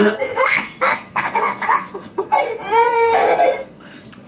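Toddler laughing in a string of short bursts, with one long high-pitched laugh about three seconds in.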